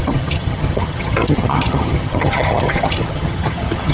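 A few sharp knocks and clatter of gear being handled in a small fishing boat as a landing net is reached out over the water, over a steady low rumble.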